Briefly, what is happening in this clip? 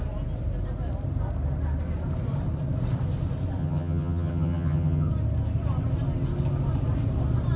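City bus heard from inside the passenger cabin.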